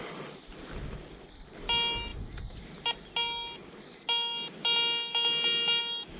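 Garrett metal detector beeping as its search coil is swept over a dug hole: one steady tone broken into a run of short and longer beeps for about four seconds, starting about two seconds in. The beeps are the detector's signal of a metal target in the ground.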